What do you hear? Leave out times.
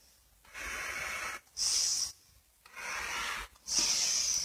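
A person breathing hard through a face mask close to the microphone.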